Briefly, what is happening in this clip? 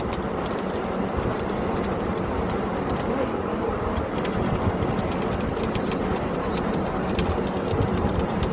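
Truck-mounted borewell drilling rig running steadily: a continuous engine drone with a rapid, irregular clicking over it.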